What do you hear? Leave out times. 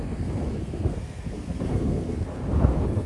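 Wind buffeting the microphone in gusts, with rough surf washing against the seawall underneath.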